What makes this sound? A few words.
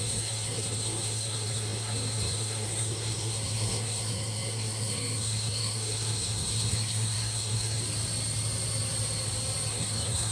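drone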